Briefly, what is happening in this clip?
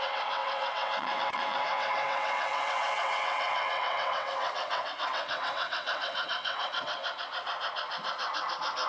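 HO scale model steam locomotive's DCC sound decoder running a train, with rapid steady chuffing.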